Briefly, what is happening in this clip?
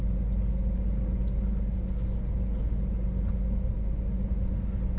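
Scania S500 truck's V8 diesel engine running under way at road speed, a loud steady low drone whose tone shifts a few times as the load and speed change.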